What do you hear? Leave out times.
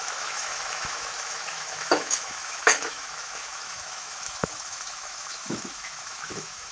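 Food frying in hot oil in a stainless steel kadai on a gas flame: a steady sizzle that eases slightly as it goes on.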